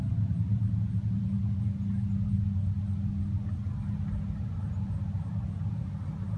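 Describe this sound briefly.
Vehicle engine running at a steady low pitch.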